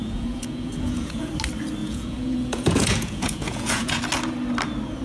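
Light plastic clicks and taps from handling a small syringe hydraulic rig, with a quick flurry about two and a half seconds in, over a low steady hum.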